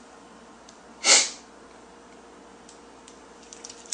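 A person's single short, breathy nasal burst about a second in, a stifled sneeze or snort-like sharp exhale, over quiet room tone. A few faint clicks follow near the end.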